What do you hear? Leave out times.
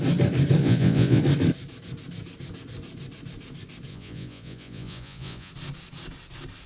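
Metal threaded spindle being scrubbed by hand on a towel.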